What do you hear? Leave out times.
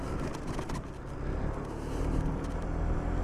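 Yamaha Majesty 155 scooter's 155 cc single-cylinder engine running steadily while riding, under heavy wind noise on the microphone.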